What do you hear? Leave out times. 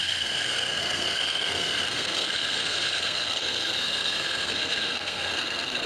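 Battery-powered Trackmaster toy train engines running on plastic track: a steady whirring of small motors and gears.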